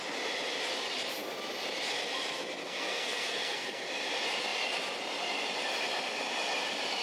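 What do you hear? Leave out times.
Freight train's container flatcars rolling steadily past at speed, wheels clacking over rail joints.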